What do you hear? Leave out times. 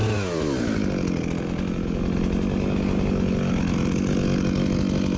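Stihl MS311 two-stroke chainsaw cutting into an elm trunk, the engine's pitch rising and dipping as the chain bites.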